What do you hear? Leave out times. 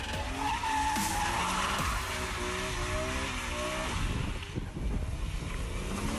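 Car doing a burnout: the engine revs up and down while the spinning rear tyres squeal and skid on the asphalt.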